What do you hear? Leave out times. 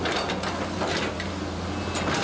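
Caterpillar tracked hydraulic excavator's diesel engine running steadily while its steel bucket digs into a pile of broken rock, with rocks cracking, knocking and clattering.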